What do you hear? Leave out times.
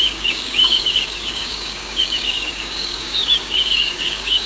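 Night chorus of small calling animals.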